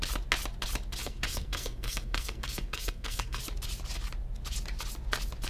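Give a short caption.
A deck of tarot cards being shuffled by hand.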